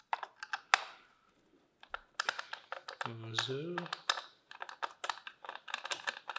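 A run of small, sharp clicks and taps, plastic and metal, as a screwdriver undoes the screw on top of the plastic cap of a Condor MDR5 air-compressor pressure switch and the cap is handled. The clicks come faster in the second half. A brief voice-like hum comes about three seconds in.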